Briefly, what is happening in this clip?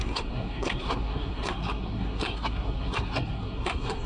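Knife chopping food on a board.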